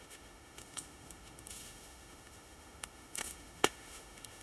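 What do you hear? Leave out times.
Wood campfire crackling.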